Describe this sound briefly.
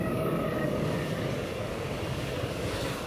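Container freight train approaching and passing at speed.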